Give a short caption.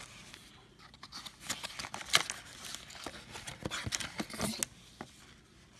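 Cardboard box and packaging being handled: irregular rustling, scraping and sharp clicks as parts are lifted out of the box's insert.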